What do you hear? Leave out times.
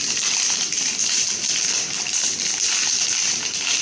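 Foil wrapper of a roll of thermal printer paper crinkling and crackling as it is handled and pulled open.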